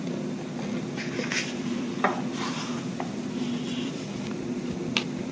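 Koh-i-Noor Hardtmuth graphite pencil writing on notebook paper: faint, short scratchy strokes, with a sharper tick near the end, over a steady low hum.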